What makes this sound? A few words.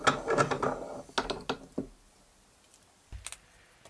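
drill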